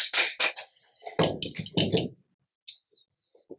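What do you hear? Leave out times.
Parts of a Bosch alternator knocking together as it is reassembled: a run of about eight quick, evenly spaced metallic taps.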